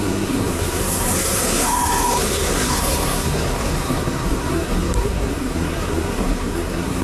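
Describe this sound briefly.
Steady engine and road noise heard from inside a moving car.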